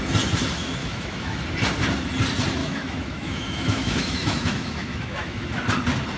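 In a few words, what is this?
train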